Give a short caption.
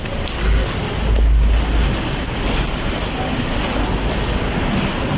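Car running at low speed, heard from inside the cabin: a steady low engine and road rumble that swells a few times.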